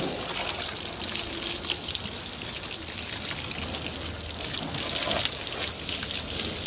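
Water from a hose spraying onto the front of a small white kei truck and splashing onto the wet, soapy ground as it is washed; the spray gets a little louder about four and a half seconds in, and the sound cuts off suddenly near the end.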